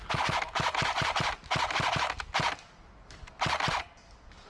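Airsoft gun firing: a quick string of about a dozen sharp shots, several a second, then a short pause and two more shots a little past three and a half seconds in.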